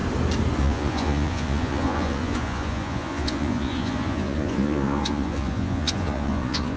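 Steady outdoor background noise: a low rumble and hiss, with a few faint sharp ticks.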